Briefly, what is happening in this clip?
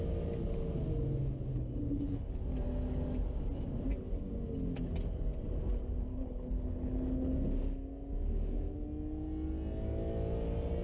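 BMW E46 M3's straight-six engine at full effort on track, heard from inside the cabin. The engine pitch climbs and drops repeatedly through gear changes.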